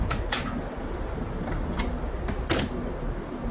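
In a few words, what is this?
acrylic panels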